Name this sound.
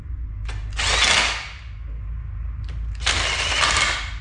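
cordless drill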